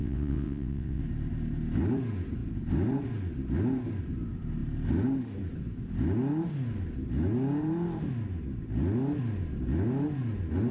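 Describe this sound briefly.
Suzuki Katana 750's carburetted inline-four engine running.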